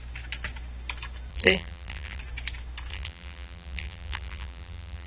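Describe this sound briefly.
Typing on a computer keyboard: quick runs of key clicks separated by short pauses, over a steady low hum.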